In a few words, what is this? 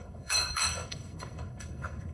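clink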